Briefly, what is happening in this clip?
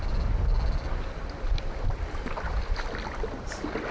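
Shallow stream water sloshing and swishing around a person wading with electrofishing poles, with scattered knocks and splashes.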